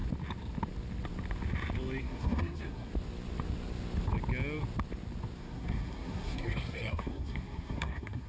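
Rope hauled through a 5:1 block-and-tackle of two double-sheave pulleys, with a loud, uneven rumble of rope and handling noise close to the microphone.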